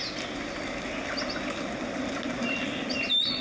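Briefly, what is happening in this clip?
A small paintbrush stroking and dabbing acrylic paint onto a stretched canvas: short scratchy brush strokes with small squeaks and taps at irregular intervals.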